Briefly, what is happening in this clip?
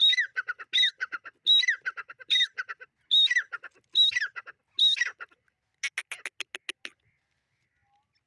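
Grey francolin (teetar) calling.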